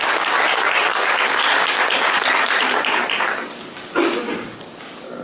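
Audience applauding, dying away about three and a half seconds in, followed by a single thump.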